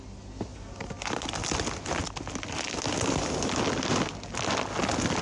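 A large 14 kg plastic sack of dry dog food crinkling and rustling as it is handled and moved. The crackling starts about a second in and goes on in dense bursts.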